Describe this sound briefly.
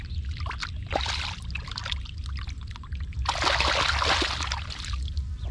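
Hands sloshing and splashing through shallow muddy water while groping in the mud, in irregular bursts.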